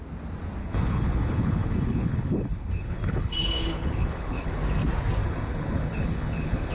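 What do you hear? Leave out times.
Wind buffeting the camera microphone, with street traffic under it, as the electric one-wheel rider moves off.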